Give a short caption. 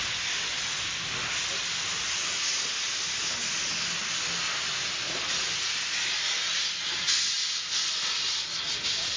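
Steam locomotive safety valves blowing off, a loud, steady hiss.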